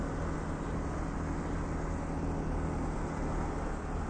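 Yamaha motorcycle engine running at a steady low pitch under light throttle, mixed with wind and road noise. The bike is pushing a second motorcycle that has run out of petrol.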